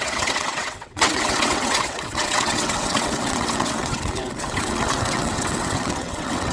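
A 200 W electric food chopper with a stainless-steel bowl crushing ice cubes: its motor runs and the spinning blades grind and rattle the ice. It cuts out for a moment just before a second in, then runs on steadily.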